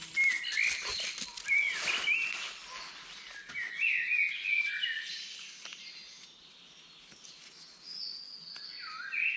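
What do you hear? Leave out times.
Woodland birds chirping and singing throughout.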